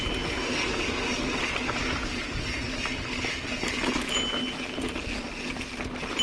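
Mountain bike rolling along a rocky dirt trail: the tyres crunch over dirt and stones while the bike rattles steadily. A thin high whine sounds briefly at the start and again near the end.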